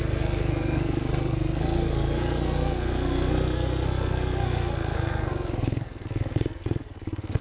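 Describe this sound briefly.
Four-wheeler (ATV) engine running under way on a rough dirt trail.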